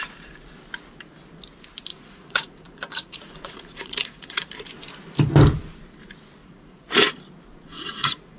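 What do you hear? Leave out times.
Scattered light clicks and taps of metal parts and wood as an antique crank-cocked Kurbelspanner airgun's action is worked and taken out of its stock.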